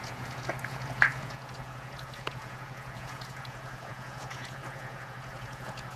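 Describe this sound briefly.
Standard poodle mother licking and chewing at her newborn puppy's umbilical cord.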